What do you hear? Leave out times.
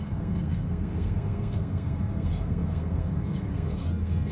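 Small metal hardware clicking and clinking over a steady low hum: steel nuts and washers knocking against each other and against threaded rods while nuts are screwed onto the rod ends. The clicks come thick and fast.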